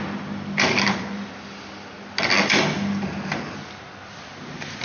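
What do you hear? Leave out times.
Electric hot-melt glue perfect binding machine running a binding cycle.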